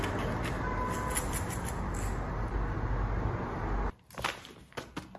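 Steady background noise with a low hum that cuts off abruptly about four seconds in, leaving a quieter room with a few light clicks and knocks.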